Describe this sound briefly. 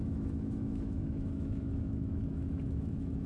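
Rolls-Royce Trent 772B turbofans of an Airbus A330-200 at takeoff thrust, heard from inside the cabin: a steady, loud rumble with several low hums, running on through the takeoff roll and into the climb.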